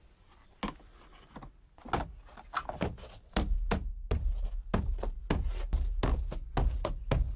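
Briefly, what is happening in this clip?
Plastic floor scuff plate trim being knocked and pressed down by hand onto the truck's door sill, a quick run of sharp knocks and thumps as its clips seat. There are two such runs.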